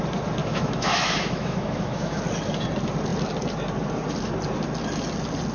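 Fishing boat's engine running with a steady low drone, and a short rush of noise about a second in.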